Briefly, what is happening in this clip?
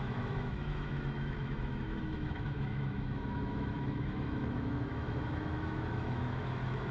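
Pro Truck race engine heard loud from inside the cab at racing speed.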